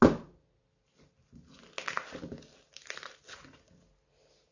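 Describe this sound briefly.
Slime being squeezed and folded by hand.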